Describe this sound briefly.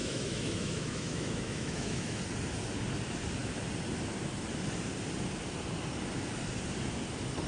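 Steady rush of flowing river water, an even noise that does not let up.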